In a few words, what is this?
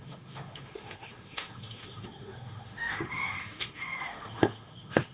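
rooster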